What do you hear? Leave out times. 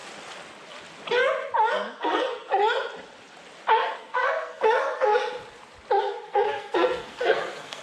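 California sea lion barking.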